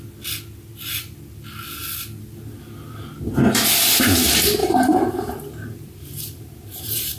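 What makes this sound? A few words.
safety razor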